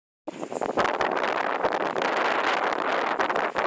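Loud, steady scraping rush of a heavy draft sled's runners dragging over the ground while a team of Haflinger horses pulls it, with wind buffeting the microphone. It starts abruptly about half a second in.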